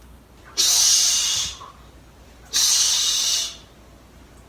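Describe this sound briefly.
A man breathing out hard with each rep of a bench press.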